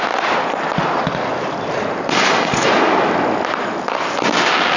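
Aerial firework shells bursting one after another: a string of sharp bangs over continuous crackling, with the loudest bursts about two seconds and four and a half seconds in.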